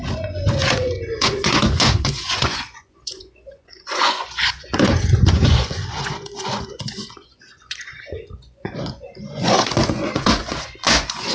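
Plastic DVD case being handled and opened by hand: scattered clicks, knocks and rustling scuffs, with a sharp snap near the end.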